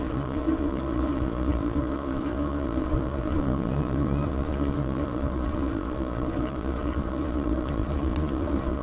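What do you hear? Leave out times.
Bicycle rolling steadily on asphalt: a constant tyre hum with wind rumble on the handlebar camera's microphone, and a few sharp clicks from the bike.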